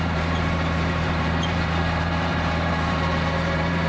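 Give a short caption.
Case IH CVX195 tractor's diesel engine running steadily under load, heard from inside the cab as it drives a Kuhn HR3003 rotary power harrow across the field. An even, unchanging drone.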